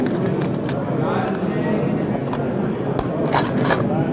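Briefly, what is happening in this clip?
Small tools and a round metal tin being picked up and put down on a bench cutting mat: a scattering of sharp clicks and knocks over a steady room background.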